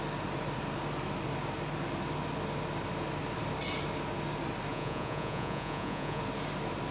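Refrigeration unit of a rolled ice cream cold plate running with a steady hum. A brief sharp click cuts in a little before the middle.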